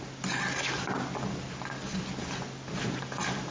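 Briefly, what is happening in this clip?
Metal spoon scraping and clinking against a metal bowl while stirring candied fruit and flour together, coating the fruit in flour.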